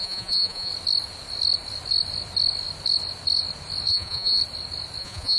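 Crickets chirping: a steady high trill with louder pulses about twice a second, over a low rumble.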